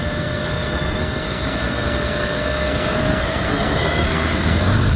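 F450 quadcopter's electric motors and propellers spinning, heard close from its onboard camera: a steady whine that slowly rises in pitch and grows louder, then climbs more sharply near the end as the motors throttle up for takeoff.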